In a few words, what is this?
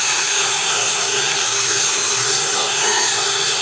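angle grinder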